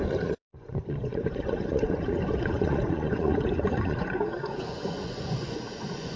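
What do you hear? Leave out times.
Scuba diving heard underwater through the camera housing: exhaled bubbles gurgling and rushing past in swelling bursts.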